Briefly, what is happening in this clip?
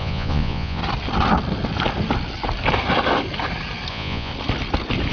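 Mountain bike riding fast down a dirt trail: tyres running over dirt and rocks, the bike rattling with many small knocks, and wind rumbling on the microphone.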